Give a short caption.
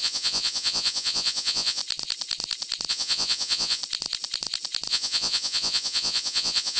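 A fidget toy clicking rapidly: a fast, even stream of sharp, high-pitched clicks with no pause or change.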